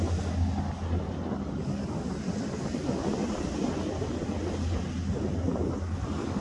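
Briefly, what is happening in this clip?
Wind buffeting the microphone over choppy sea, with a steady low drone from the engines and propellers of a hovercraft out on the water.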